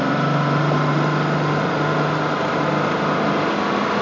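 Boat's outboard motor running steadily, with an even, unchanging pitch.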